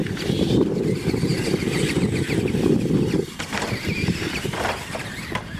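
Radio-controlled electric monster trucks racing on a dirt track: their motors whine up and down in pitch as they speed up and slow down, with tyres scrabbling on the dirt. A low rumble underneath drops away about halfway through.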